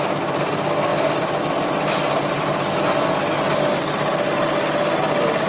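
Vertical milling machine running with its end mill taking a light finishing side cut (peripheral milling) along a workpiece clamped in a vise: a steady mechanical whir with one constant tone.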